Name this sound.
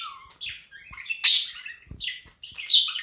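budgerigar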